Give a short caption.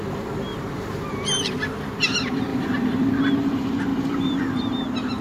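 Gulls calling again and again, short sharp cries scattered through, over a low steady hum that slowly wavers in pitch.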